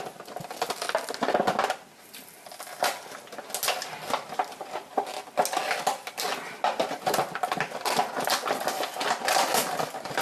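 Plastic blister pack and cardboard backing of a toy package crinkling, crackling and tearing as it is pried open by hand, in a run of irregular crackles and snaps with a short lull about one and a half seconds in.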